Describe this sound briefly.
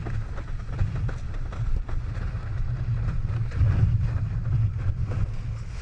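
Wind buffeting the microphone over the sound of a windsurf board planing fast across choppy water, with many small slaps as the hull hits the chop.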